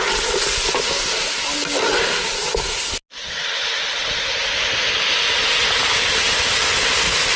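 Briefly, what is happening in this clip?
Food sizzling as it fries in a pan.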